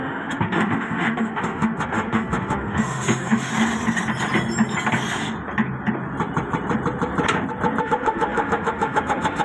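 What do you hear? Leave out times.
Doosan 220-class crawler excavator's diesel engine running steadily under load while its bucket digs and scrapes in broken rock, with repeated irregular knocks and clatter of stones against the steel bucket.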